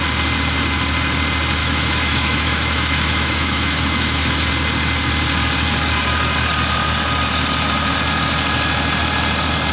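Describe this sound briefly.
Massey Ferguson tractor engine running steadily while driving a paddy thresher, the threshing drum spinning with it as rice sheaves are fed in. A constant low hum with a few steady high tones over a rushing noise, unchanging throughout.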